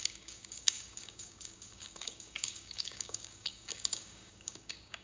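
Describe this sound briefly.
Close-up crackling and irregular clicking as a rubber pineapple squishy toy is cut open with scissors and pulled and squeezed by hand.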